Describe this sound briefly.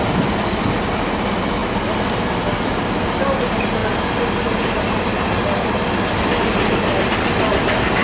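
Container flat wagons of a long intermodal freight train rolling steadily past, a continuous rumble and clatter of wheels on the rails.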